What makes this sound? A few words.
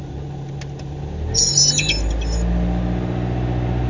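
car engine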